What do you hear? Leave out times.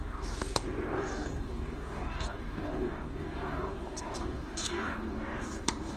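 Tennis rally on a hard court.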